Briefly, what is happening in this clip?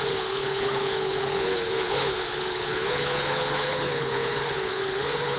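Electric motors and propellers of a 5-inch quadcopter whining in flight, the pitch shifting with throttle.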